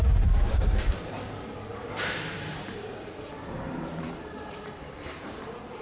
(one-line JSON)
{"title": "Calle Marx, Madrid, España - Faculty cafeteria (dinamic sound)", "date": "2018-11-29 19:15:00", "description": "This audio shows a walk through the faculty cafeteria.\nYou can hear:\n- Footsteps of the corridors before entering the cafeteria.\n- Door sound\n- Bustle of people\n- Laughter\n- Sound of glasses, plates, chairs crawling...\nGear:\nZoom h4n\n- Cristina Ortiz Casillas\n- Erica Arredondo Arosa\n- Daniel Daguerre León\n- Carlos Segura García", "latitude": "40.55", "longitude": "-3.70", "altitude": "724", "timezone": "Europe/Madrid"}